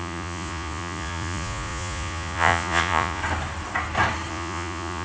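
Komatsu PC200-8 hydraulic excavator's diesel engine running steadily at a distance, a low hum with a faint held tone. Between about two and four seconds in, a few short, louder clatters stand out.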